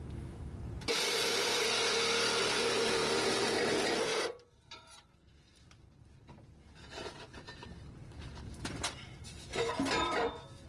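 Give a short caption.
Scraping and rasping of tools on an SUV's exhaust as it is worked loose from underneath, in irregular strokes.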